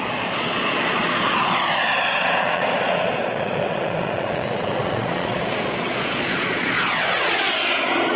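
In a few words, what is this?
model jet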